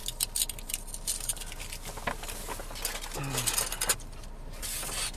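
Rustling and small clicks and clinks of takeaway food packaging and leftovers being handled and gathered up, an irregular run of many small sharp sounds.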